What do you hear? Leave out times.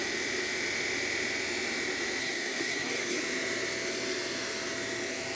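Shark Apex Powered Lift-Away DuoClean with Zero-M upright vacuum running on a low-pile rug, a steady high motor whine over a rush of air as it sucks up pet hair.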